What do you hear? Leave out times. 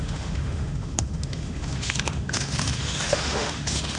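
Boots crunching and scraping over wet stones, brick rubble and broken glass set in mud, in irregular steps. A steady low rumble runs underneath.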